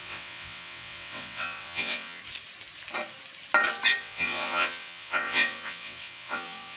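Sliced onions and green chillies frying in oil in a metal kadai: a steady sizzle, with a metal spatula scraping and knocking against the pan as it stirs. The pan rings briefly after several of the strokes, and the stirring is busiest in the middle.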